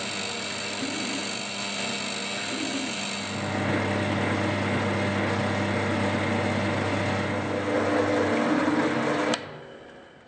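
Drill press running, its bit boring into wood. The sound shifts about three and a half seconds in, and near the end it stops suddenly with a click and fades away.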